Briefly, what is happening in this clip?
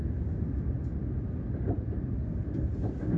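Siemens Nexas electric suburban train running at speed, heard from on board: a steady low rumble of wheels on rail, with a few separate knocks and clunks along the way.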